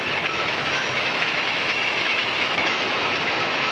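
Freight train rolling along the track: a steady, even noise of wheels and cars on the rails, heard on an old 16mm film soundtrack.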